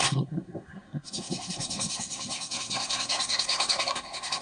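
Stampin' Blends alcohol marker rubbing on cardstock in quick back-and-forth colouring strokes, a steady fine scratching. A sharp click comes just before it.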